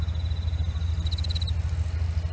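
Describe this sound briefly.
Insects trilling in the grass over a steady low rumble.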